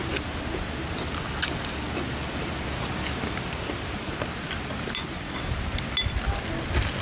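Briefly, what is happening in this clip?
Spoons clinking against plates and bowls, about five sharp clinks spread out, over a steady background hiss.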